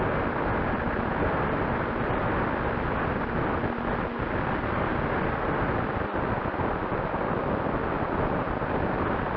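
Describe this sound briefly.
Loud, steady rush of wind and propeller noise heard from a camera mounted on a flying ParkZone T-28 Trojan electric RC airplane, with a faint steady whine underneath.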